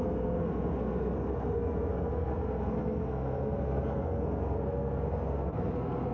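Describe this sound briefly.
Case IH Puma 240 tractor's six-cylinder diesel engine running steadily under load while pulling a plough.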